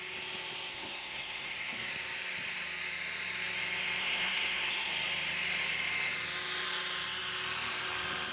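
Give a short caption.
Align T-Rex 500 electric RC helicopter spooling up.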